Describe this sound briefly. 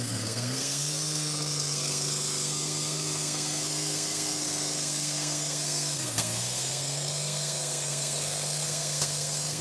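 Diesel engine of a John Deere farm tractor running hard under load while pulling a weight-transfer sled.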